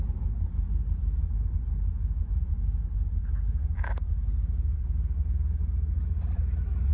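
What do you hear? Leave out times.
A 1967 Corvette's 427 big-block V8 running under way, heard from the driver's seat as a steady low rumble at cruise.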